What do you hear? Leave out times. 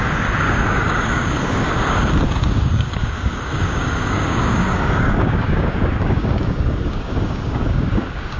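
Wind buffeting the microphone and road noise from a Dualtron electric scooter riding fast on asphalt, a steady rushing rumble with gusts.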